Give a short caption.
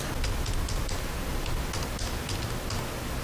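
Computer keyboard being typed: about a dozen separate keystrokes in short irregular runs with pauses between.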